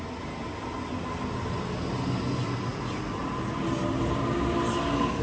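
Sydney Trains Waratah (A set) double-deck electric train pulling into the platform: a rumble of wheels on rail under a steady electric whine, growing louder as the carriages come alongside.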